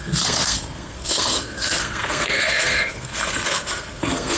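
Damp makeup blending sponge squeezed in the hand to press the water out: a few soft, short squishing rustles.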